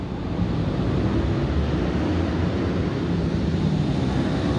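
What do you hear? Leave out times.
Several small single-cylinder pit bike engines revving up and down as the bikes lap a track inside a large hall.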